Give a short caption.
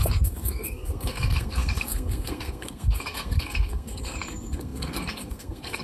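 Guinea pig chewing a slice of cucumber close to the microphone.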